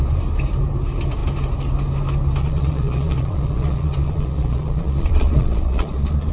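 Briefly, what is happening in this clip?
Inside a Hong Kong double-decker bus: the engine and drivetrain run under way with a loud low rumble and whining tones that glide up and down.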